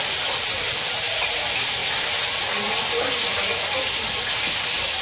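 Steady sizzling hiss of food frying in a pan on the stove.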